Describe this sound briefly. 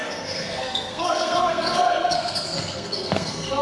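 On-court sound of a basketball game in a large hall: the ball bouncing on the hardwood floor in short, sharp knocks, with players and coaches calling out and echoing through the gym.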